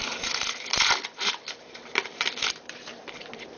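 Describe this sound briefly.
Baseball-card pack wrapper crinkling and cards sliding and flicking against each other as they are leafed through by hand: irregular rustles and light clicks.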